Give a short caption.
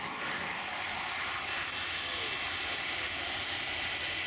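Airliner's engines running at the airport.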